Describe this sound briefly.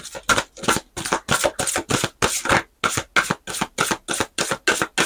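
A deck of oracle cards being shuffled by hand.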